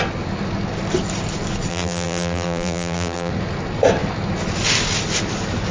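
Hands working on a flower arrangement: light rubbing and rustling of stems and leaves, a few small knocks and one sharp knock about three and a half seconds in, then a brief rustle. A steady low hum runs underneath.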